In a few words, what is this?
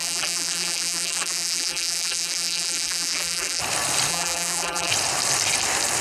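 frying butter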